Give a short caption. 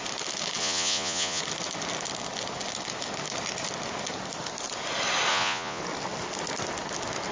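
Blowing into a handheld bundle of dry grass and oak leaves around a char cloth ember, to coax it into flame.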